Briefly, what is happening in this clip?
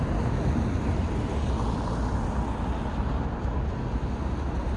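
Steady city road traffic.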